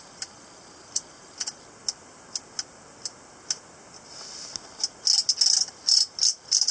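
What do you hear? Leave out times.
Plastic switch and handling clicks on a stun gun flashlight.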